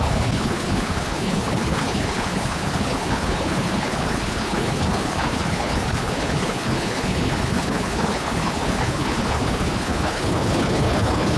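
Steady rushing noise of a waterfall's falling water. It turns suddenly louder near the end.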